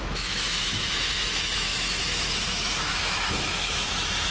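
Compressed-air fogging gun hissing as it blows oil undercoating, mostly air with a little product, into the inside of a truck door through its drain holes. The hiss starts about a third of a second in and holds steady.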